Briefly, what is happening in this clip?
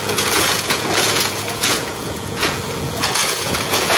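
Takeuchi TB290 compact excavator demolishing a wood-framed garage: repeated irregular cracks and crashes of wood splintering and siding and roofing breaking as the bucket tears in, over the excavator's steady diesel engine drone.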